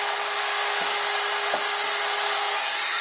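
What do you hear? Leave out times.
DeWalt DW618 router running at speed and cutting wood, guided freehand along a sign board's edge: a really loud, steady whine over the hiss of the cut.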